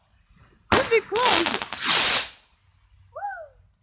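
Small consumer fireworks going off: a sharp bang about a second in, followed by crackling and a loud hiss, then another sharp bang near the end.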